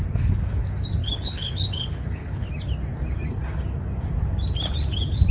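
A small songbird singing two runs of quick, high chirping notes, the first about half a second in and the second near the end, over a steady low rumble. A brief low thump comes near the end.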